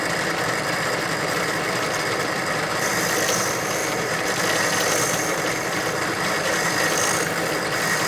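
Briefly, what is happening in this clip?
Small Grizzly benchtop drill press switched on and running steadily at its fastest belt speed, spinning a flap wheel in its chuck.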